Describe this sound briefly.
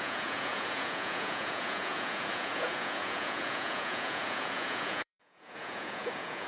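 Waterfall pouring over sandstone ledges into a pool: a steady, loud rush of falling water.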